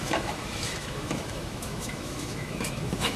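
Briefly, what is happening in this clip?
Irregular small clicks and taps from hard parts of a computer case being handled and taken apart.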